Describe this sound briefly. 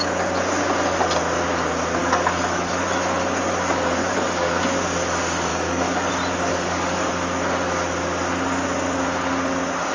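Large Caterpillar diesel engines running steadily as the 390D excavator works and loads the 773D dump truck, the engine note wavering slightly in pitch now and then.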